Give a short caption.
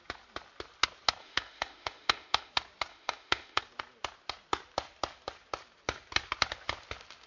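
Fireworks firing in a rapid barrage.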